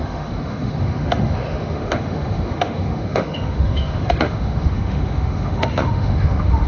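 Wind rumbling over the microphone, with irregular sharp ticks a little more than once a second.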